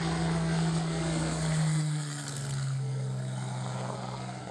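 Supermarine Spitfire's Rolls-Royce Merlin V12 engine running at take-off power as the fighter climbs out low overhead. Its note drops in pitch about one and a half seconds in as it passes, then the sound eases as it goes away.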